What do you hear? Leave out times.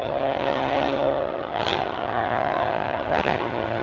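Ferrari 599XX Evo's naturally aspirated V12 running hard. Its note rises and falls over and over as it is revved through the gears, with several sharp cracks along the way.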